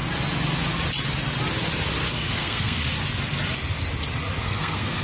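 Busy street-market ambience: motorbike engines running with a steady low rumble, and people talking in the background.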